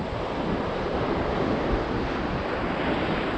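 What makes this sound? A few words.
wind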